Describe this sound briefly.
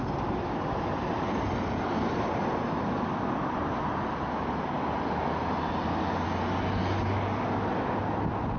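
Road traffic.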